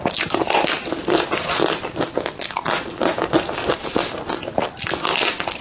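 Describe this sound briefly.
Biting and chewing a chocolate-shelled, cream-filled dome cake: many short, irregular crunches and crackles of the chocolate coating breaking, mixed with wet mouth sounds of chewing the cream.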